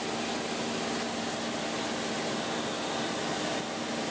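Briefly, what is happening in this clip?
Single-engine light aircraft's engine and propeller droning steadily in flight, heard from inside the cockpit as an even, loud hum over a rushing noise.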